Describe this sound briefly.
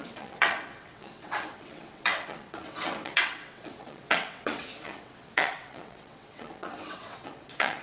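Steel ladle clacking and scraping against a steel kadai as curry is stirred.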